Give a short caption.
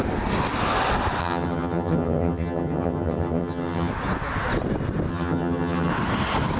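Road traffic: cars and lorries passing one after another, their noise swelling and fading as each goes by, over a steady low rumble, with some wind on the microphone.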